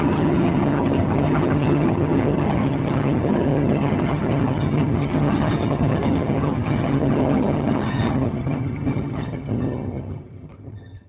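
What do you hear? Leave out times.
O-gauge model passenger train running on three-rail track: a steady rumble with light clicking.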